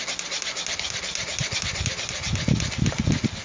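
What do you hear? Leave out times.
A utensil scraping egg yolk through a small plastic sieve: a faint, fast, continuous scratching.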